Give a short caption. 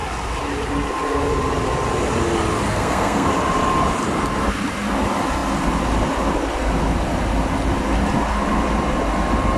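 A city bus pulls up and stands running at the stop: a steady engine hum with a faint high tone held over it.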